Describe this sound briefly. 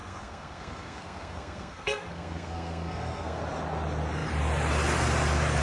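Road vehicle on the move.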